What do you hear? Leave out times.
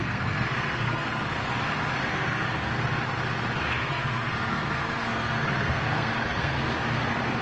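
Diesel locomotives working hard under load as they haul a loaded coal train up the grade: a steady, heavy engine drone with a low throb.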